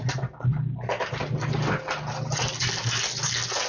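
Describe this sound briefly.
Hockey card packs being torn open and the cards handled, heard as repeated bursts of crinkling wrapper and shuffling card noise with short pauses between.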